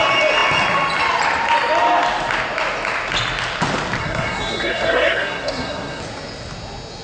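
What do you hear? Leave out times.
Indoor volleyball play in a large gym: the ball being struck and bouncing on the wooden floor a few times, amid players' shouted calls, all echoing in the hall.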